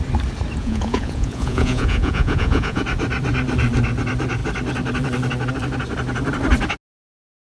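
A German Shepherd panting with her tongue out, faint, in a quick even rhythm; the sound cuts off abruptly about six and a half seconds in.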